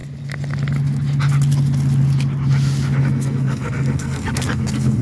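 Dog panting and sniffing with its nose right at a phone's microphone, with irregular small clicks and rustles as it touches the phone, over a steady low hum.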